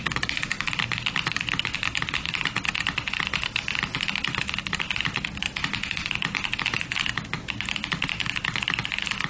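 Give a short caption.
Fast, continuous typing on a custom mechanical keyboard: an Ai03 Vega with lubed, filmed Gazzew Boba U4t tactile switches on a full aluminium plate and CRP R4 keycaps.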